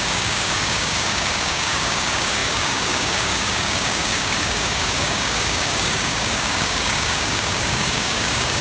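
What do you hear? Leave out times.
The Grand Cascade fountains at Peterhof running. Many jets, among them the tall central Samson fountain jet, spray up and splash down into the pool, giving a steady rushing hiss of falling water.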